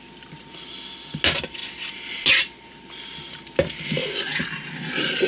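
A kitchen knife stirring chopped cabbage salad in a stainless steel mixing bowl: the leaves rustle steadily, and the blade clanks loudly against the bowl twice, about a second apart, then once more softly.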